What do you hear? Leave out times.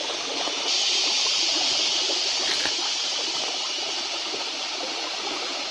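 Small forest stream running over rocks.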